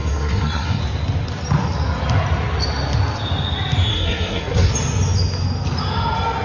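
Sneakers squeaking on an indoor court during a game: many short, high squeaks, with a few sharp ball thuds and players' voices in a large hall.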